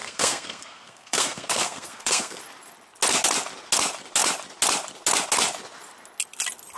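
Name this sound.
pistol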